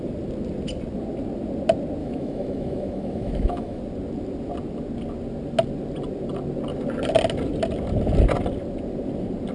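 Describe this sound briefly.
Scattered sharp taps and clicks over a steady dull hum.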